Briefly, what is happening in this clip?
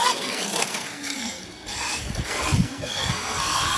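R/C monster truck driving on a concrete floor: its motor whines up and down with the throttle over the scrub of the tyres.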